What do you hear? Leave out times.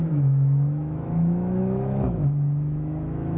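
BMW M340i's turbocharged inline-six with a muffler-delete straight-pipe exhaust, heard from inside the cabin, accelerating hard. The engine note climbs and drops back at three upshifts.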